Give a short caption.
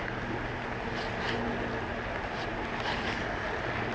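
Steady outdoor noise of light rain and wind on the microphone over a low steady hum, with scattered faint irregular taps.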